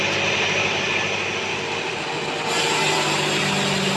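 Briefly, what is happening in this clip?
Homemade band sawmill running, its blade ripping lengthwise through a sengon (albasia) log.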